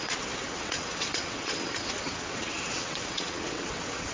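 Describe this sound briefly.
Insects droning steadily at a high pitch.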